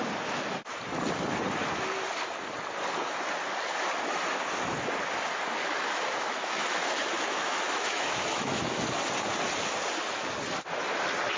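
Water rushing past the hull of a sailing yacht under way, with wind buffeting the microphone, swelling louder about two thirds through.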